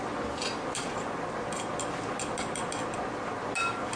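Metal fork whisking egg, heavy cream and vanilla in a ceramic bowl, clinking against the bowl in a run of light, irregular clicks, with one louder ringing clink near the end.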